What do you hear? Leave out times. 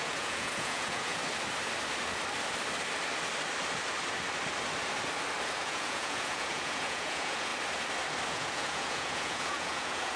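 Ocean surf breaking: a steady rush of waves without let-up.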